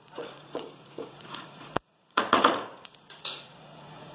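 Metal spatula scraping and knocking against a flat tava as it stirs coconut slices and cashews frying there: a run of short scrapes and clicks, with a louder scraping stroke just after a brief break about two seconds in.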